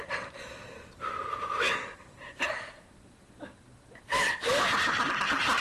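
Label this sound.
woman laughing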